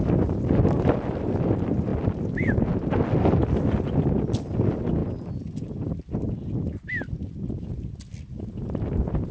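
A large goat herd moving over dry ground, heard as a steady, dense shuffling and trampling of many hooves. Two short high chirps come about two and a half seconds in and again about seven seconds in.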